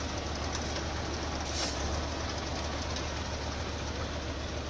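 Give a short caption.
Diesel engine of a loaded logging truck running steadily, heard up close.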